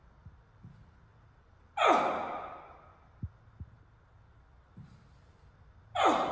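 A man's forceful exhales, two sudden loud huffs each trailing off over about a second, driven out with the explosive push-off from a lateral dumbbell lunge. Two faint taps come between them.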